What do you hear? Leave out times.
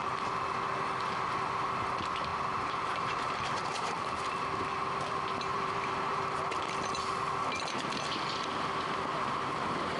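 Static caravan fire crackling and snapping as its wooden frame burns, over a steady loud mechanical drone with a constant hum, as of fire engines running.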